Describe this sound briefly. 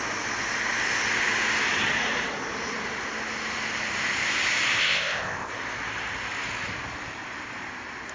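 Road traffic going by close at hand: several cars pass one after another, their tyre and engine noise swelling and fading.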